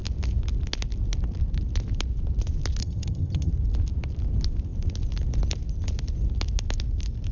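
Wood fire crackling: dense, irregular snaps and pops over a low, steady rumble of the burning logs.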